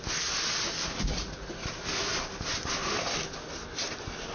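Foam packing and cardboard rubbing and scraping as tightly packed speaker panels are worked out of a box, in several short hissing scrapes, with a dull thump about a second in.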